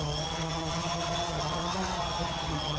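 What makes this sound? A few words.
drone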